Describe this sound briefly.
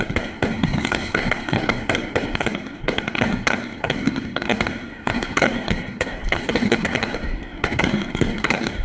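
Consumer firework cakes and a ground fountain going off together: a dense, continuous crackle of rapid pops and bangs over sizzling sparks.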